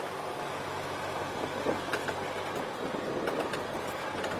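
Golf-cart-style utility vehicle running as it drives along a dirt lane: a steady low motor hum under road noise, with scattered small clicks.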